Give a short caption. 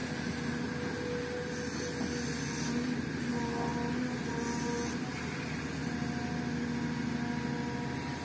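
SDLG crawler excavator's diesel engine running steadily under working load as the machine scoops soil with its bucket, the engine note shifting slightly as the arm moves.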